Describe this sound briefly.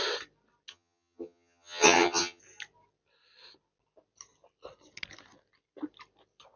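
A man chewing a mouthful of rice and curry eaten by hand, with soft wet mouth clicks and smacks scattered through.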